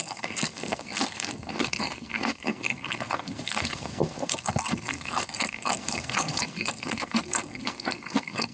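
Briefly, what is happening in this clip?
Close-miked chewing of a seasoned fried chicken drumstick's meat, pulled off the bone in one bite, with many short crunches of the crispy fried coating and wet mouth sounds.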